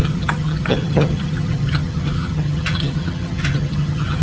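A person chewing a mouthful of lo mein noodles with the mouth closed, with scattered small clicks and a couple of soft wet mouth sounds about a second in, over a steady low hum.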